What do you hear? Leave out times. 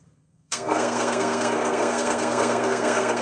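Electric drill running at a steady speed, drilling out the front-sight pin in a revolver's barrel.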